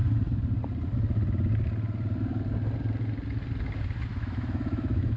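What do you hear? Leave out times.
Small dirt-bike engine running steadily at low trail speed, its note rising and falling a little as the rider works the throttle, with a few sharp clicks and clatter from riding over the rough trail.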